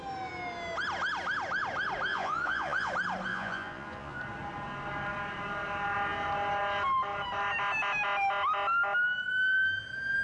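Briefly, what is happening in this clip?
Fire truck sirens wailing, rising and falling, with the pitch dropping as an engine passes.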